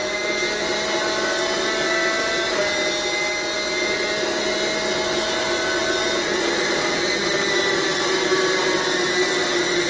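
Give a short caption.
Onboard sound of a superkart's two-stroke racing engine running hard, a steady high-revving whine whose pitch climbs slowly for long stretches and drops back in steps.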